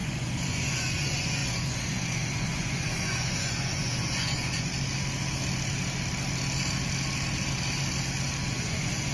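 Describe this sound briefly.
Ferry's diesel engines running steadily at the quay, a constant low drone heard from the deck while the funnel gives off dark exhaust smoke.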